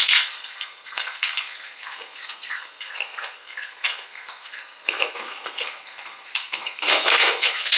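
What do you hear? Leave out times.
Hands handling small craft pearls and jewels and their sheet, pressing them onto a wooden clothespin on a tabletop: light crinkling, scraping and small taps.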